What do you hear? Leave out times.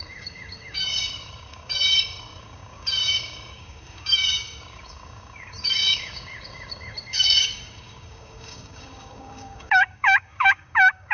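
Birds calling over and over in woodland, short high calls with quick chirps between them.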